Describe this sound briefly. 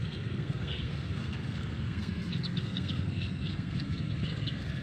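Young chicks peeping in many short, high cheeps scattered throughout, over a steady low rumble.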